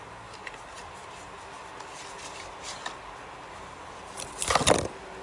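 Sunscreen packaging, a paper carton and a plastic tube, handled close to the microphone. A few faint clicks come first, then a short loud rustling scrape about four and a half seconds in.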